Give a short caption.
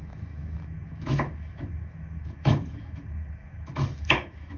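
Kitchen knife slicing onion on a wooden cutting board: five sharp knocks of the blade on the board at uneven intervals, over a low steady hum.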